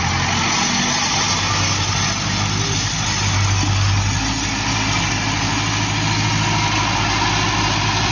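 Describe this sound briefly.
Fiat 640 tractor's diesel engine running and revving under load while trying to move a loaded soil trailer stuck in soft ground.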